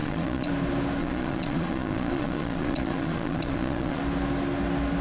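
Computer mouse button clicking as letters are drawn with the mouse: about six sharp, unevenly spaced clicks over a steady low hum.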